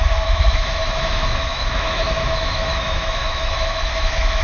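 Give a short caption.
Wind rushing and buffeting over an action camera's microphone in paragliding flight, a steady low rumble that swells and eases, with a steady thin high tone running through it.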